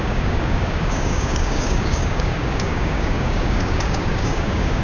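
Steady microphone hiss with a few faint computer keyboard key clicks as a name is typed.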